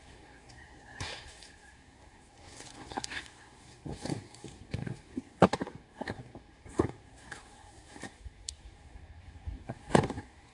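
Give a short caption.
Irregular clicks, taps and rustles of hands handling grafting tape and plastic, and rummaging among tape rolls and plastic bags in a plastic basin.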